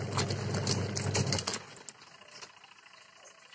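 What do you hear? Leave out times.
Top-loading washing machine agitating a sudsy load: the motor hums and the wash churns, with many sharp clicks and knocks that come from a garment's zipper striking the tub.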